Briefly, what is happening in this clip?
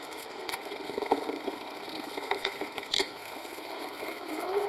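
Steel wool scrubbing the metal of an old blowtorch's tank and burner, a faint scratchy rubbing, with scattered sharp clicks and knocks as the metal parts are handled and set down.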